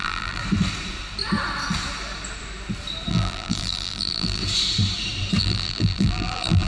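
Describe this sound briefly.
Basketball bouncing on a hardwood gym floor.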